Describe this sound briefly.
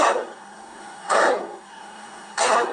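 Steam exhaust chuffs from an ESU LokSound 5 sound decoder in a Roco H0 class 85 model steam locomotive running slowly on a rolling-road test stand.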